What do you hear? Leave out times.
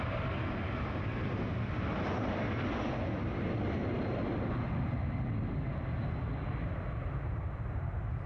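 Jet airliner engines passing close.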